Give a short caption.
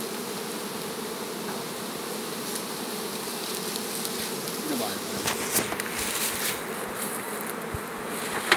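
Honeybees buzzing around opened hive boxes, a steady dense hum, with a few short knocks and clicks over it.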